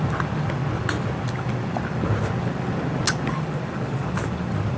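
Soft mouth sounds of eating an ice pop: a few small smacks and clicks, the sharpest about three seconds in, over a faint low hum.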